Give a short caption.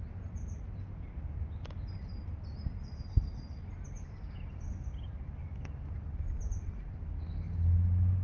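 Eurasian robin singing: short, high, thin phrases with pauses between them, and a few denser trilled phrases. A low rumble runs underneath.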